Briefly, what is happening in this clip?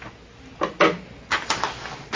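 Scissors cutting through a sheet of lined notebook paper.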